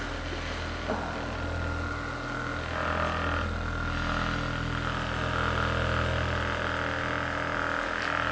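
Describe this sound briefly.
Handheld percussion massage gun running steadily against a patient's upper back, a constant motor hum with a fixed pitch.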